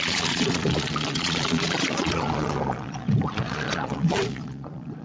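Water pouring and trickling from a dip net of live baitfish (greenbacks) lifted out of a boat's livewell for live chumming, with a couple of short sharper splashes about three and four seconds in, over a steady low hum.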